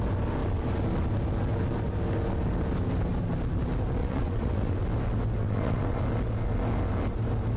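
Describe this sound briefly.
Air-cooled flat-six engine of a 1980 Porsche 911 SC, heard loud from inside the cabin while racing, held at high, fairly steady revs.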